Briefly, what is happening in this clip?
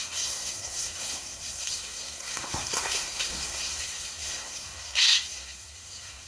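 Water splashing and dripping while a large dog is washed by hand outdoors.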